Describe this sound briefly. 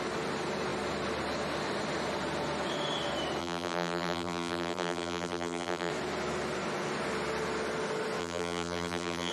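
Electric-hauled passenger train pulling out of the platform, its coaches rolling past close by.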